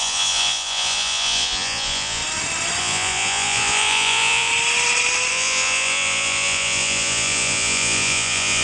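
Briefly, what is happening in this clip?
Zipline trolley's pulley wheels running along a steel cable, a whine with a steady hiss.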